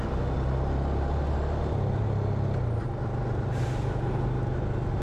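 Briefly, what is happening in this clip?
Motor scooter engine running at cruising speed with road and wind noise.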